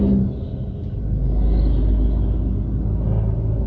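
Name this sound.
car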